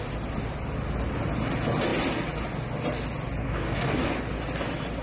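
Excavator running steadily on a demolition, with short crashes of debris about one and a half seconds in, about three and a half seconds in and again near the end.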